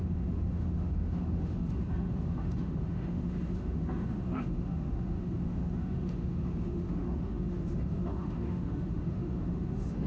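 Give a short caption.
Cabin noise of an Airbus A330neo taxiing: the steady hum of its Rolls-Royce Trent 7000 engines at low thrust.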